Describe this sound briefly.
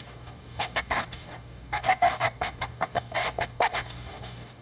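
Black felt-tip marker writing on a notebook page: faint runs of quick, short scratching strokes, separated by brief pauses between words.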